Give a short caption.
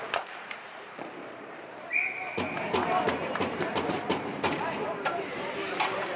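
Ice hockey rink sounds: players' and spectators' voices calling out, with hockey sticks and skates clacking and knocking on the ice.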